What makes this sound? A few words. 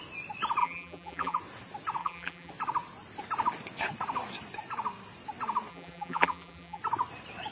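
animal call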